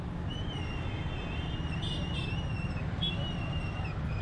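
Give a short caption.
Street traffic noise: a steady low rumble, with faint high wavering tones coming and going over it.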